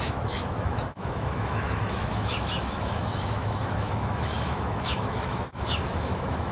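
Outdoor ambience: a steady low rumble with a few short bird calls, possibly crows, scattered through it.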